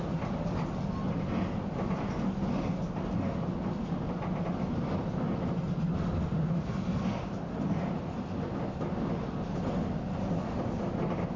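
Tram in motion, a steady low rumble of wheels on the rails.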